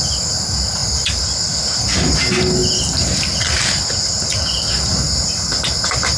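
A steady, high-pitched insect chorus, typical of crickets, with a few soft clicks and knocks; the loudest knock comes about two and a half seconds in.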